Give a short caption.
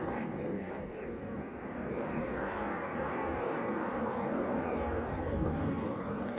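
Avro Vulcan XH558's four Rolls-Royce Olympus jet engines on a low pass: a high whine.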